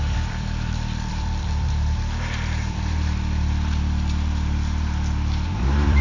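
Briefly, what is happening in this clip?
Can-Am Maverick X3's turbocharged three-cylinder engine running at a low idle while it rock-crawls.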